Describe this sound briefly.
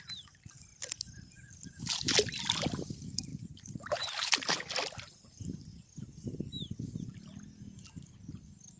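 Lake water splashing, sloshing and dripping as a gill net with fish tangled in it is hauled up by hand. There are scattered splashes.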